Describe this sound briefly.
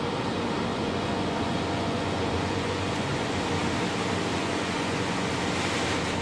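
Tractor engine running steadily, heard through the cab.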